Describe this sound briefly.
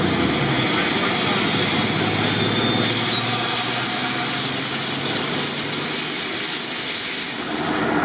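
Sewer-lining equipment running: a small engine and a steady hiss of air, with indistinct voices.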